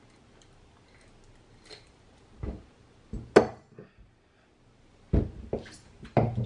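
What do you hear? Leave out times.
Scattered metallic clinks and knocks as the steel stator and axle of a Ninebot Mini Pro hub motor are handled against the magnet-lined wheel hub.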